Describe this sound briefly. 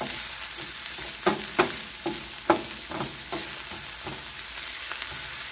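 Carrots, green beans and mushrooms sizzling as they sauté in chicken fat in a nonstick frying pan, with a wooden spoon scraping and knocking against the pan as they are stirred.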